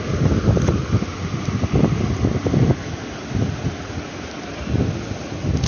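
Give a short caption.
Steady rumbling background noise with irregular low thuds throughout, like wind or handling noise on a microphone.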